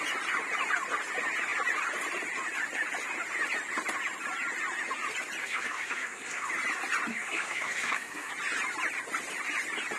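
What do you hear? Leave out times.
A large flock of 32-day-old broiler chickens calling together in a steady, dense chatter of many overlapping calls.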